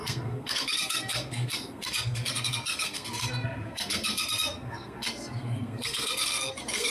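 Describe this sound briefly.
Red-vented bulbuls calling at the nest.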